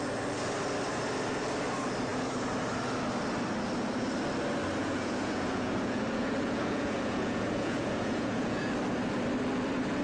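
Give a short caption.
Heavy diesel engines of a Caterpillar 992C wheel loader and a Caterpillar 777 haul truck working at a quarry face: a loud, steady drone.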